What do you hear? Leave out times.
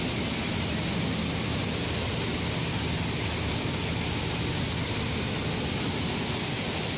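Grain-cleaning machine (destoner and grader) running steadily: an even, loud rushing noise with a low steady hum underneath.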